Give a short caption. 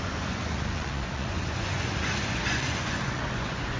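Steady low engine rumble with traffic noise outdoors, unchanging throughout.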